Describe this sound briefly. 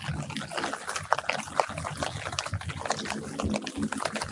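Light rain dripping and pattering onto citrus leaves close by: a dense, irregular scatter of drop ticks over a soft hiss.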